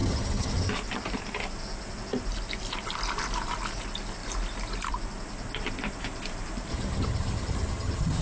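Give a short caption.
Wooden chopsticks stirring and scraping in a stainless steel bowl, in irregular bursts.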